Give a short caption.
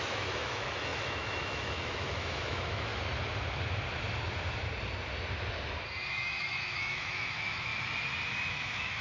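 Jet airliner engines at high power, a loud, steady noise with a deep rumble.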